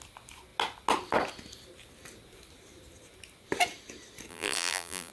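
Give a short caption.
Sharp plastic clicks and taps from a Casio flip phone being handled as its battery and back cover are fitted and snapped in place, about nine short clicks spread out with quiet between.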